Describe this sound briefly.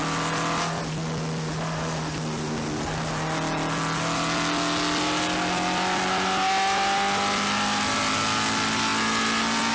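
Classic racing saloon's 2-litre four-cylinder engine under hard acceleration, heard from inside the car. The revs drop off at gear changes.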